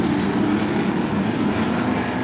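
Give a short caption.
Engines of several race trucks running together around a short oval track, a steady drone.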